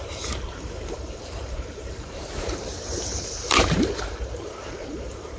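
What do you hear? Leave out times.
Spinning rod and reel on a river bank: a short swish of a cast.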